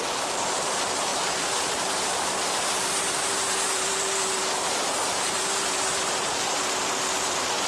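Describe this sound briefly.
FX-79 flying-wing FPV plane in flight, heard from its onboard camera: loud, steady wind rush over the microphone with a steady hum from the motor and propeller underneath.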